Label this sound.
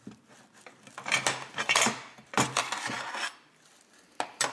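metal parts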